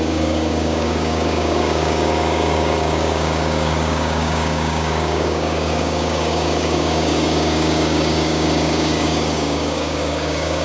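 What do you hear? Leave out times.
John Deere 2653A trim reel mower's Yanmar diesel engine running at a steady speed.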